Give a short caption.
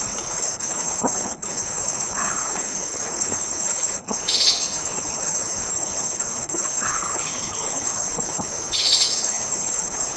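Steady high-pitched drone of rainforest insects such as crickets or cicadas.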